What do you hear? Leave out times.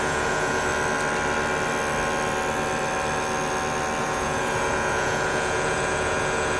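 Steady hum and buzz of small running motors: the Dewalt DXH12B cordless propane heater's fan and burner together with a gas detector's sampling pump.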